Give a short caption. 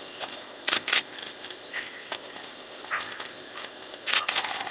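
Camera shutter clicks: single clicks a few times.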